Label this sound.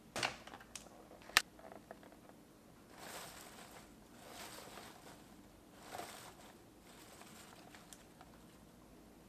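leaves rustling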